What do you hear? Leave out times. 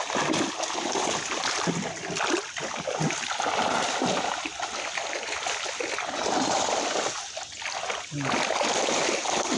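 Water splashing and churning in uneven surges as fish thrash inside a seine net being hauled into shallow water.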